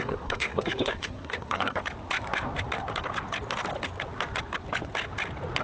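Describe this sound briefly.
Two metal spatulas scraping and clacking on the steel top of a Blackstone flat-top griddle as sweet potato slices are turned and pushed together: a fast, uneven run of sharp scrapes and clicks.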